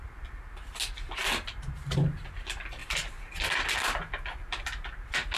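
Plastic wrapping and card packaging crinkling and rustling in gloved hands as a sealed card pack is opened, in a string of short crackles, with a soft knock on the table at the start and another about two seconds in.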